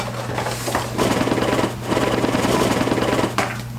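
Cardboard scraping and rattling as a small box is slid out of a long cardboard box, a fast, dense rubbing in two stretches from about a second in until near the end, with a short break in the middle.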